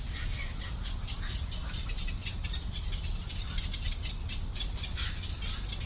Daan Forest Park, Taiwan - Bird calls
in the Park, Bird calls, Walking along the ecological pool
Da’an District, Taipei City, Taiwan, 4 June 2015